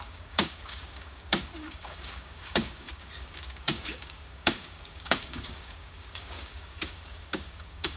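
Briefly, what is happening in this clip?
Blade chopping into nipa palm frond stalks: about ten sharp, irregularly spaced strikes.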